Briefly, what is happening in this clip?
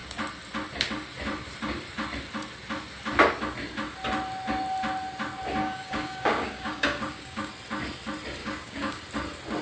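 Hot oil crackling and spluttering in a small tempering pan as curry leaves, garlic and green chilli fry for the chhunk (tadka) on a gas burner: dense, irregular crackles over a soft hiss.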